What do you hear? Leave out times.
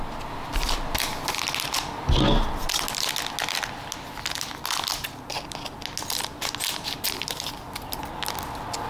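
Foil Digimon Card Game booster pack crinkling and tearing as it is opened.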